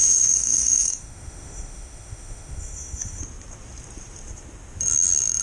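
Fishing reel drag buzzing as a hooked carp pulls line off against it, in two runs: one of about a second and a half, then a shorter one near the end. The fish is making a hard run and taking line.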